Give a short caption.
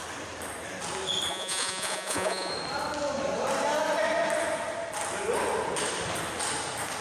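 Table tennis ball clicking off bats and the table during play, with voices talking in the background.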